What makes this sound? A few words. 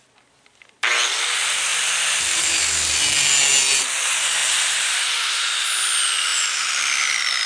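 angle grinder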